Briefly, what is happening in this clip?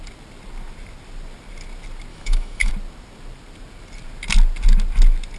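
Climbing gear clinking as a climber moves up a granite crack: carabiners and cams on the harness rack jangling, with scuffs on the rock.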